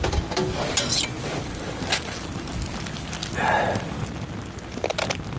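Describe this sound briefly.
Roast chicken sizzling in a foil-lined cast-iron Dutch oven over a fire: a steady crackling hiss with a few sharp clicks.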